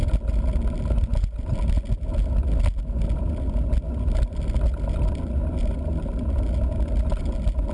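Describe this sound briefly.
Mountain bike riding a dirt trail, heard through a GoPro mounted on the bike: a steady low rumble of wind and tyre noise, with sharp knocks and rattles as the bike jolts over bumps.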